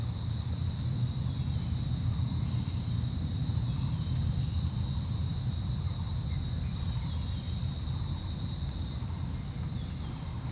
TaoMi Li., 綠屋民宿桃米里 - In the parking lot
Early morning, Bird calls, Aircraft flying through, Cicadas sound
Zoom H2n MS+XY
10 June, 06:00